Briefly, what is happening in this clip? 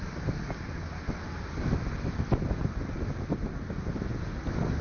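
Motorboat engine running steadily at speed, with rushing water from the wake and wind buffeting the microphone.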